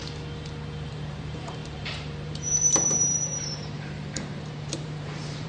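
Screwdriver clicking and scraping on the terminal screws of a rotary changeover switch as wires are fastened, over a steady low hum. A louder scrape with a short high squeak comes about three seconds in.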